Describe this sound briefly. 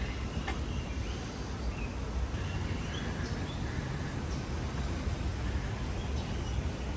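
Outdoor city-park ambience: a steady low rumble of distant traffic with faint, scattered bird chirps.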